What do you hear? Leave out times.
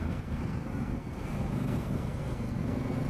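Motorcycle engine running on the move, heard from on board, its revs rising and falling in steps as the rider changes gear.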